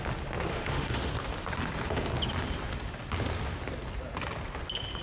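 Basketball game on a hardwood gym floor: scattered knocks of the ball bouncing and players' running footsteps, with several short, high sneaker squeaks.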